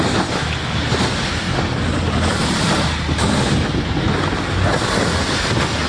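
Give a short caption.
MTT-136 robotic tracked vehicle travelling along a snowy trail. Its rubber tracks on the snow give a steady rushing noise, with a low hum underneath.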